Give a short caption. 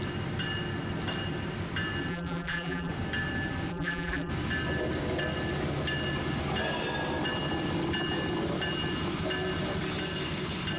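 Crandic EMD MP15AC switcher locomotive and its slug rolling by slowly, diesel engine running steadily.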